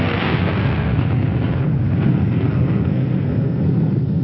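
Long rolling rumble of an atomic bomb explosion on an old film soundtrack: a steady rushing roar, heaviest in the low end, its upper hiss thinning out near the end.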